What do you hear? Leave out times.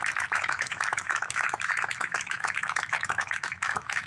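Audience applauding.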